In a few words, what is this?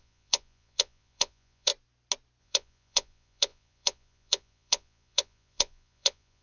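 ticking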